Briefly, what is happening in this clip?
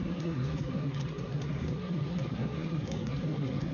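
Steady cabin noise of an Embraer ERJ-170 jet airliner in flight on approach, heard from a rear seat: an even, low rumble of the wing-mounted CF34 turbofan engines and the airflow, with a faint constant whine held above it.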